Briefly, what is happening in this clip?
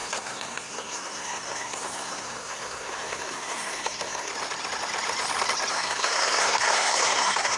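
Toy-grade RC off-road buggy driving on loose gravel.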